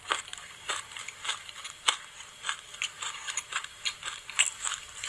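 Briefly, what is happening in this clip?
Close-miked crunching of a mouthful of dry sesame seeds being chewed: a dense, continuous run of small crisp crackles and clicks.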